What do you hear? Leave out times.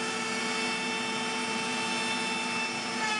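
Router spindle on a CNC router cutting slots into a hardwood board, a loud steady whine that shifts a little in pitch as the bit takes and loses load, over the rush of a shop vac pulling the chips out through the dust shoe.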